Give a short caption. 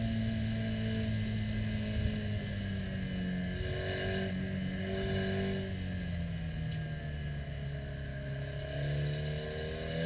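KTM X-Bow Comp R's turbocharged four-cylinder engine, heard from the open cockpit on track, with its DSG dual-clutch gearbox shifting.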